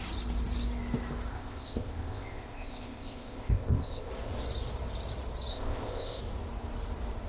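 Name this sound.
spray bottle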